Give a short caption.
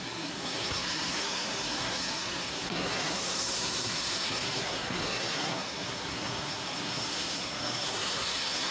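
Aerial firework shells bursting overhead.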